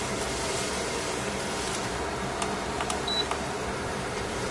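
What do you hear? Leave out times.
Steady hiss of shimeji mushrooms frying in a stainless pan.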